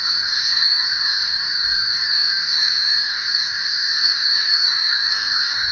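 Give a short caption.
Steady chorus of night insects, an even high-pitched drone in several bands, with a few faint low thumps.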